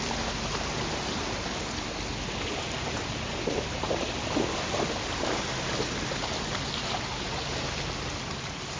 Am Molenkopf, Köln, Deutschland - walking the dog
In the Cranach Wäldchen near the shore of the Rhein, people talking, dog plays in the water, barking, wind in the trees.
Köln, Germany, 15 June 2000, 15:00